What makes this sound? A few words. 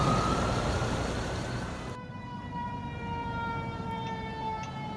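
fire truck siren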